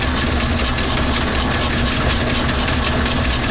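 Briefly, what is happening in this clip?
Logan lathe running with a cutter in the chuck, milling an aluminum vise jaw on a milling attachment at a cut about ten thousandths deep. It makes a steady machining noise with a fast, even ticking, and the cut is going smoothly.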